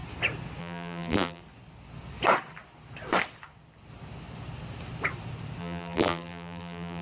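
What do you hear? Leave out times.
Whip cracking over and over.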